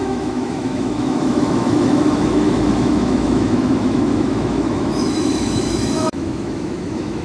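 A diesel shunting locomotive passes close by, its engine running steadily along with wheel and rail noise. Near the end a high squeal sounds for about a second, then the sound cuts off abruptly to a quieter, even station noise.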